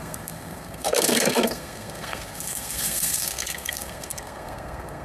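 Handling noise from a die-cast toy car: a short burst of clinking and rustling about a second in, then fainter crackling rustles.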